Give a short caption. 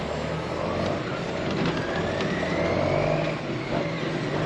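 John Deere 6430 tractor running while a trailer is parked and unhitched: a loud stretch of hissing noise.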